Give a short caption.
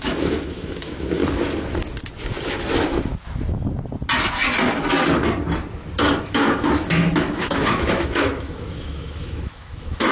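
Dishes and cooking utensils being handled: a string of separate clinks, knocks and scrapes.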